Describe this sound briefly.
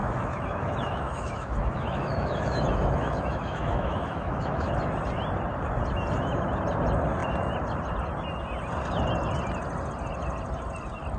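Outdoor park ambience: footsteps on a paved path, with small birds chirping on and off in the background.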